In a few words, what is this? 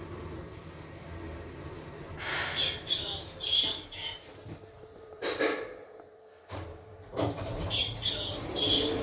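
elevator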